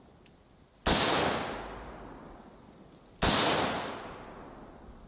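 Two single shots from an AR-15 firing green-tip 5.56 steel-core rounds, about two and a half seconds apart, each with a long echo fading through the surrounding woods.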